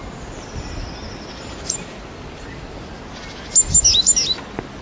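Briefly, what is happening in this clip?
Small songbirds calling in the trees.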